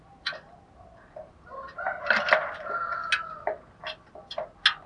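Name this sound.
dove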